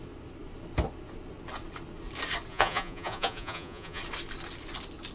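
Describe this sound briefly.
Hands handling a Topps Museum Collection mini box of football cards and tearing open the clear plastic wrapper of the card pack inside. Scattered clicks and taps come first.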